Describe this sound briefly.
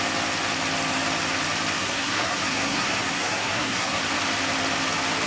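Steady background hum and hiss, unchanging, with no distinct events.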